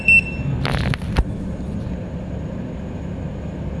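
Portable surface roughness tester giving two short, high beeps in quick succession as its measurement finishes. About a second later come a brief rustle and a sharp click.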